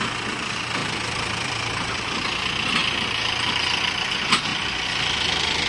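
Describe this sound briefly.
Mahindra Arjun Ultra tractor's diesel engine running at low speed under load, hauling two trailers heavily loaded with sugarcane.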